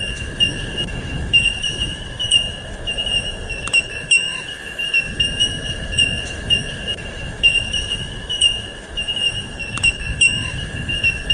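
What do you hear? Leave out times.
Steady high-pitched chirring drone of two unbroken tones, insect-like.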